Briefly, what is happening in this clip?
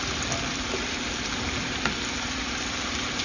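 Chicken sizzling steadily as it fries in a skillet.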